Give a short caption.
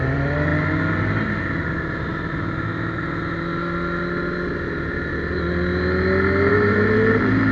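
Motorcycle engine heard from on the bike, accelerating through the gears.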